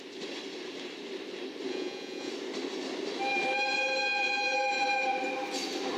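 JR West EF65 electric locomotive running light toward the listener, its running and rail noise growing steadily louder. About three seconds in it sounds one long steady blast on its horn, lasting about two and a half seconds.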